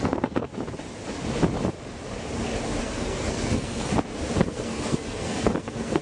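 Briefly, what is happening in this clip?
Train in motion heard from on board: steady wheel-and-rail rumble with sharp clicks as the wheels cross rail joints.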